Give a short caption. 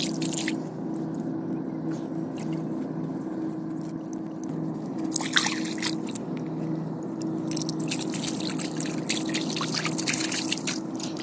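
Water dripping and trickling off a wet steel chain, with the chain's links clinking as it is handled, over a steady low hum.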